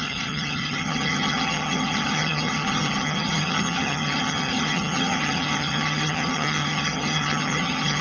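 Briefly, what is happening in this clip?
Milling machine running with its spindle turning a small drill bit that is being fed into a small metal rod held in a vise.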